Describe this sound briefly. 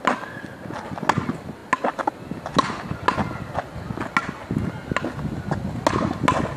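Frescobol paddles hitting a small ball back and forth in a rally.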